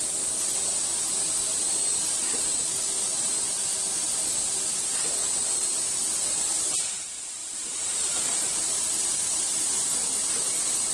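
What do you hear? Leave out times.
Steady machine hiss of an automated car-body assembly line, with a faint steady hum beneath it and a few light ticks.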